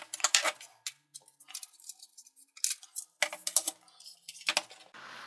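Plastic case of an ASUS Chromebox CN62 clicking and snapping as its bottom plate is pried loose with a metal spudger and the box is handled, in several quick clusters of sharp clicks.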